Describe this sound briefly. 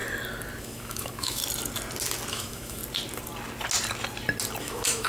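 Close-miked chewing and biting on sauced chicken wings dipped in ranch dressing: wet mouth sounds with many short sharp clicks scattered throughout.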